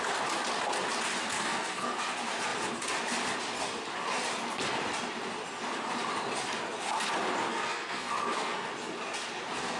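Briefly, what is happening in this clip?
Bowling alley din: bowling balls rolling on wooden lanes and pins clattering, a steady rumble full of small knocks.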